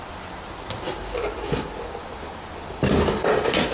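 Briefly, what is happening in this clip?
Knocks and scrapes on an empty cardboard box as a kitten bats at it and climbs onto it.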